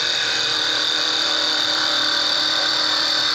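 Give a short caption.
Two-tool CNC wood copy lathe turning a wooden spindle: the cutters shave the spinning blank with a loud, steady hiss and whine.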